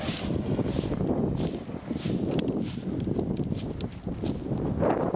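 A twig broom swishing in repeated strokes as it beats out burning dry grass, under a steady rumble of wind on the microphone.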